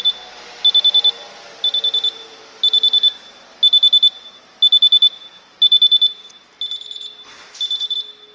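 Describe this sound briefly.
Miele Professional PT 7136 Vario tumble dryer's warning buzzer sounding over and over.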